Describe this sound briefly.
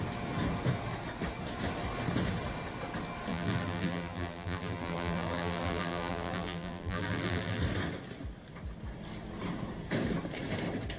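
Diesel engine of a Link-Belt demolition excavator running as its grapple tears at the aluminium fuselage of a Boeing 737, with crunching and scraping of metal.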